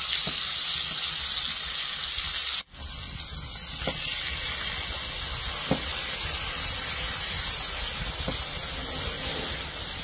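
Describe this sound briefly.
Bone-in beef shanks searing in a hot cast-iron skillet.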